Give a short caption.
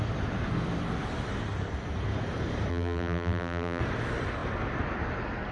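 Road traffic noise: a steady rumble of vehicles on a city street, slowly fading.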